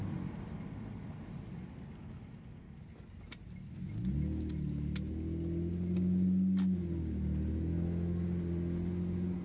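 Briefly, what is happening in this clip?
Honda Accord 3.0-litre V6 breathing through an OBX cat-back exhaust with the resonator and muffler deleted, heard from inside the cabin while driving.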